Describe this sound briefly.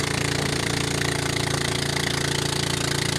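Pump boat's engine running steadily at cruising speed, over the rush of wind and splashing water along the hull.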